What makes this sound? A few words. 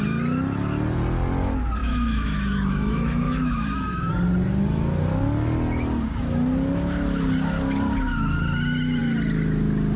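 car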